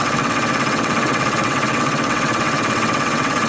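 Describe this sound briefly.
Common rail injector test bench running an injection test at 160 MPa rail pressure and 800 rpm: the pump drive and injectors produce a loud, steady, rapid mechanical rattle with a steady whine over it.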